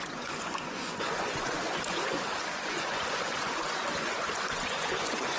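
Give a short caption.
Shallow creek water running steadily over a riffle.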